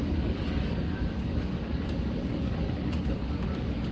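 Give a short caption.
Steady low background rumble, with a few faint small clicks and taps from a screwdriver and screws being worked on a TV's metal rear bracket plate.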